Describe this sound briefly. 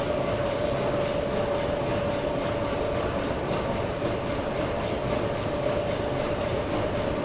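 1904 Sulzer tandem-compound steam engine running steadily, driving its flywheel generator: an even mechanical clatter with regular fast ticking and a steady whine. It is running lightly loaded, powering only a few lamps at about 30 kW.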